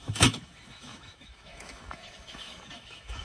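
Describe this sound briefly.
Small birds chirping over low scattered thuds of handling and movement.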